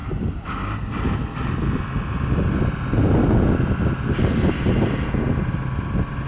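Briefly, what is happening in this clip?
Heavy truck diesel engines running, with a faint steady whine above them. Wind buffets the microphone in gusts throughout.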